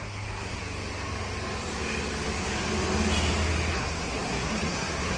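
A motor vehicle's engine running with a steady low hum that grows louder to a peak about three seconds in, then eases a little.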